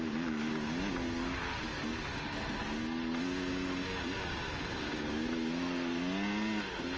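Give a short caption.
Dirt bike engine revving up and dropping back several times as the rider accelerates and eases off the throttle on a loose dirt track.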